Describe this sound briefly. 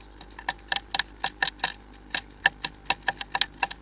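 Blue tit pecking and tapping at the inside of a wooden nest box.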